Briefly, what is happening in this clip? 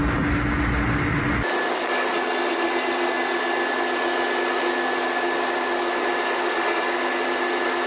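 ANCA FX7 CNC tool grinder running with its coolant oil spraying inside the enclosure: a steady loud hiss with a steady hum and a high whine.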